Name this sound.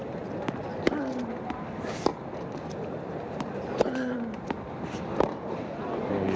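tennis ball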